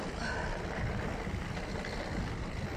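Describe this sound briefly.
Mountain bike riding down dirt singletrack: knobby tyres rolling over dirt and rocks in a steady rush of noise, with frequent clicks and clatters from the bike over bumps.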